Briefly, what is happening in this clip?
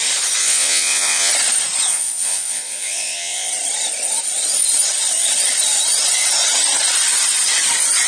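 A radio-controlled car's motor whining, rising and falling in pitch as it drives, with low wind rumble on the microphone.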